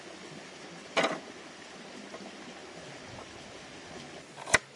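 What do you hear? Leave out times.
Kitchen knife chopping ginger on a wooden cutting board.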